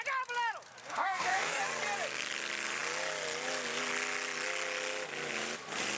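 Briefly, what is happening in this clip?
Rock-crawler buggy's engine revving hard over and over, its pitch rising and falling, as it climbs a steep rocky hill.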